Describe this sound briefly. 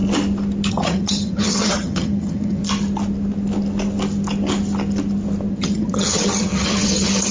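Close-up eating sounds of a man eating rice and chicken curry by hand.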